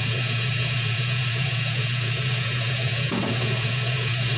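Pot of fish soup simmering on the stove: a steady hiss over a low hum, with one sharp click about three seconds in.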